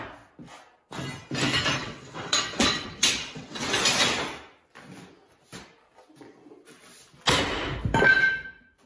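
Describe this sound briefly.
Sledgehammer blows on a welded spring-steel axe wedged in a wooden stump, in a strength test of the axe.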